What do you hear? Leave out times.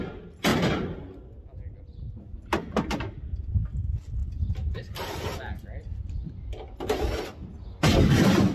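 Intermittent clanks, scrapes and short bursts of tool noise from dismantling the sheet-metal cabinet of a central air conditioner condenser unit, over a steady low rumble.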